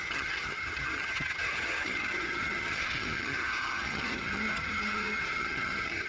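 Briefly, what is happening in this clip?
ČZ two-stroke motocross engine heard from on board, its revs rising and falling again and again through corners and straights.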